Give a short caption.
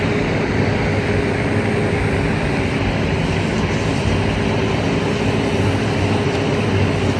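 A steady machine drone with a constant low hum, unchanging throughout.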